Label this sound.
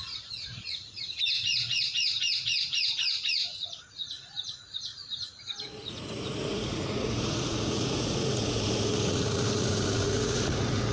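bird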